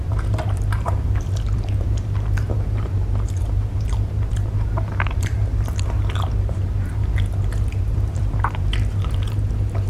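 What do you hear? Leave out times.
Close-miked eating sounds of rice mixed with milk eaten by hand: wet chewing and biting with many small clicks, and fingers working the soft rice on a steel plate.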